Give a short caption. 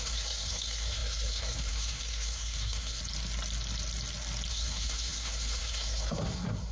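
Food frying in a pan on the stove: a steady sizzle with fine crackling.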